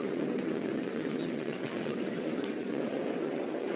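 Steady wind rush on the microphone over open-air field ambience, with faint distant voices of players and spectators.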